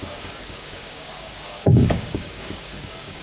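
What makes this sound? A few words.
dartboard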